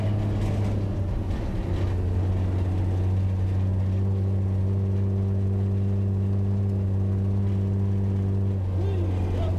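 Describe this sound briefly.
Humber Pig's Rolls-Royce B60 straight-six petrol engine running on a test run. Its speed changes a few times.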